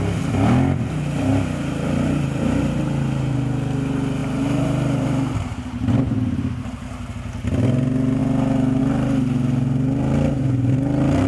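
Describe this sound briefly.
Kawasaki Brute Force 750 ATV's V-twin engine with a Muzzy exhaust, revving under load as its 30-inch Silverback mud tires churn through deep water and mud.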